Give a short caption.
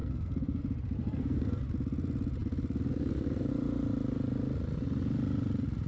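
Motorcycle engine running close to the microphone at low speed, pulling through soft sand, with the revs rising a little in a few short surges of throttle.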